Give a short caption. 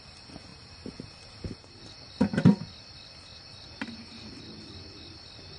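Insects chirping steadily in a high, evenly pulsing drone, with a few sharp knocks and clatters scattered through.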